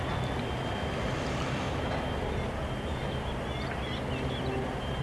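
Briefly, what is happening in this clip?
Steady low outdoor background hum.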